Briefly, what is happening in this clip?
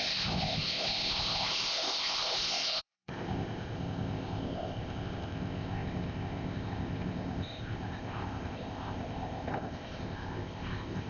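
Motorcycle and car engines of a slow road procession, with the voices of a crowd calling out over them.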